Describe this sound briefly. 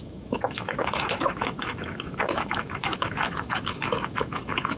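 A person chewing spicy sauce-coated food with the mouth closed, close to the microphone: dense clicking chewing sounds with a few short pauses.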